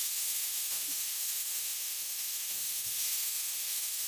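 Onions, carrots and chopped garlic sizzling steadily in a hot cast-iron skillet, stirred with a spatula that knocks lightly against the pan a couple of times.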